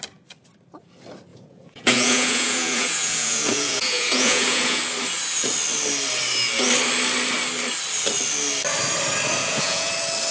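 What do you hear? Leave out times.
A band saw cuts pine pallet boards along a marked curve. The blade rasps through the wood over the steady hum of the motor.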